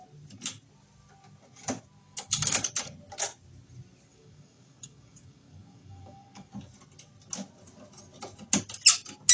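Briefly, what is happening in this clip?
Scattered clicks, taps and short scrapes of wire and a screwdriver being handled against a metal breaker panel and breakers.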